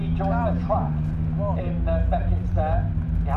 Silverstone Circuit, Towcester, UK - british motorcycle grand prix ... 2021
moto three free practice two ... maggotts ... dpa 4060s to Mixpre3 ...
August 2021